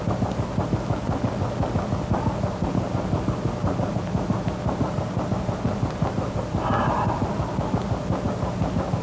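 Low, steady, rapid throbbing of a fishing boat's engine running under way, heard under the crackle of an old film soundtrack. A short vocal sound with a rising and falling pitch comes right at the end.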